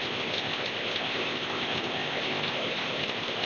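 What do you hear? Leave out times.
Heavy rain pouring steadily onto a wet rooftop floor and the leaves of potted plants, an even hiss of spattering drops.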